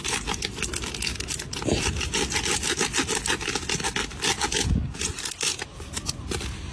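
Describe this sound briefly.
Plastic snack wrapper crinkling and tearing as a macaque handles it and pulls it open.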